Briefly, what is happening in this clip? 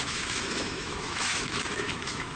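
Small plastic zip-lock bags of diamond-painting drills rustling and crinkling in a few short bursts as they are picked up and handled.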